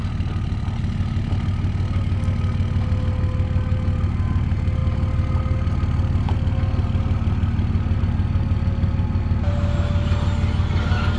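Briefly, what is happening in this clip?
Pickup truck's diesel engine running steadily as it hauls and backs a dump trailer. Later a steady whine joins it, from the dump trailer's hydraulic lift raising the bed.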